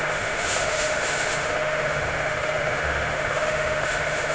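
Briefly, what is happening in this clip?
Soft rustling and crinkling of plastic-bag strips being worked with a crochet hook, with a few light clicks spread through it. A steady faint hum runs underneath.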